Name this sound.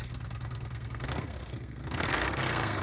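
motorcycle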